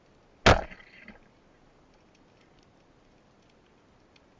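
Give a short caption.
A wooden speargun with double rubber bands fired underwater.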